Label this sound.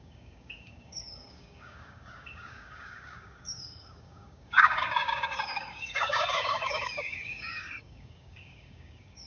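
turkey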